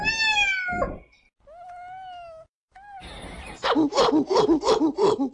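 A domestic cat meowing: one long, loud meow, then a softer second one. In the last two seconds a primate gives a fast series of rhythmic hooting calls, about four a second.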